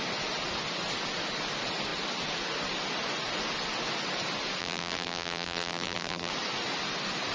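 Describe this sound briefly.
Heavy pouring rain falling steadily on a paved street and pavement, an even, unbroken hiss of rain.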